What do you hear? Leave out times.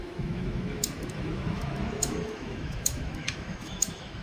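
Steel nippers clicking and snipping against the lead lugs of a stacked lead-acid battery plate pack, with about seven sharp, irregular clicks.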